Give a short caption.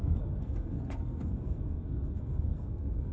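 Steady low rumble of a car driving on wet pavement, heard from inside the cabin.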